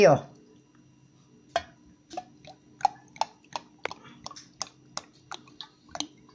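Olive oil glugging out of a glass bottle as it is poured, a string of short irregular pops a few per second. A brief loud voice with falling pitch comes at the very start.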